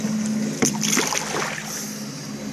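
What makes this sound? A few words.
canoe paddle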